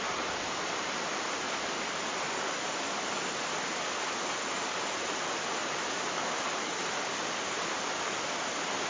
Bolulla - Espagne
Font dels Xoros
Cigales
ZOOM F3 + AKG C 451B